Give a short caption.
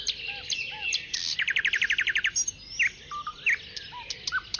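Birds singing.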